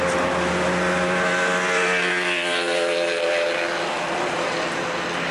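A motor vehicle passing along the road close by, its engine note swelling and shifting in pitch as it goes past, then cutting off suddenly near the end.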